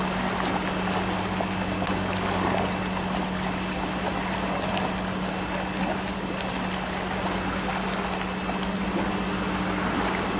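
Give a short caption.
Steady low motor hum under water lapping and splashing that swells and fades.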